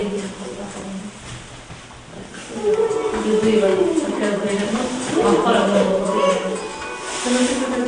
Burbiskis manor, Lithuania, museum
Inside Burbiskis Manor's museum